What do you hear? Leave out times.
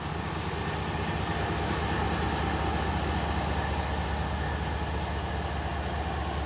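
Steady low rumble of a diesel freight locomotive running.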